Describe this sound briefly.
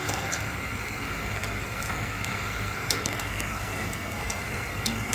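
Zalabia dough balls deep-frying in a pot of hot oil: a steady sizzle with scattered sharp crackles and clicks.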